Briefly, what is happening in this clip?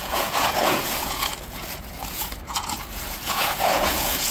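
Dry cat kibble poured from a plastic cup onto paving stones.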